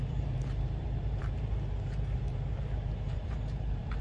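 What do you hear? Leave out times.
Diesel engine of heavy earthmoving machinery running steadily, a low even hum that does not change, with a few faint clicks scattered through it.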